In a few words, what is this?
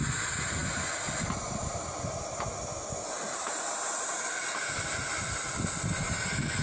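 barn owl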